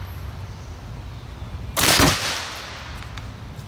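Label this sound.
air rifle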